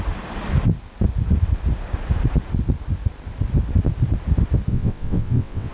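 Wind buffeting the camcorder microphone in irregular low thumps, with two brief rushes of hiss near the start and again about two seconds in.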